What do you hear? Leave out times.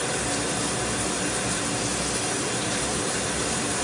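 Shower running: a steady, unbroken spray of water.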